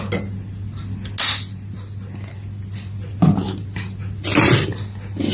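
A metal spatula clinking against a small glass mixing bowl, with a few light knocks of bottles and jars being set down on a table. The sharpest clink, with a short ring, comes about a second in.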